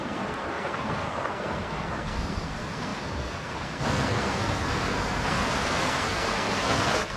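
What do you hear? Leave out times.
Sea surf washing and surging through a narrow rocky gully below the cliffs, with wind buffeting the microphone.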